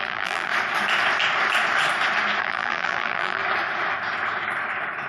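Audience applauding, starting suddenly and continuing steadily, easing off slightly near the end, to welcome a speaker onto the stage.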